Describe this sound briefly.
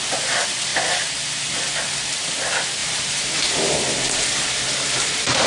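Food frying in a skillet.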